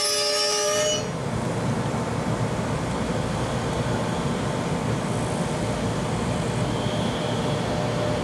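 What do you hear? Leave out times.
Bombardier Traxx class 185 electric locomotive running light at low speed toward and past the listener.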